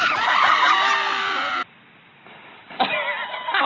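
A group of young men yelling and laughing together, cut off suddenly just under two seconds in. After a quieter moment, voices call out again near the end.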